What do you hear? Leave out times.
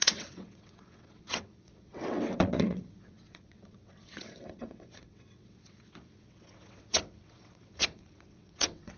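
Glossy slime being stretched, squeezed and folded by hand: irregular sharp clicks and pops as the sticky slime snaps and air pockets burst.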